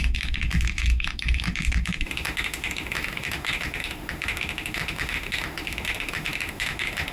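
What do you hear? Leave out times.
Typing on a Portal mechanical keyboard fitted with Cow switches on a POM plate.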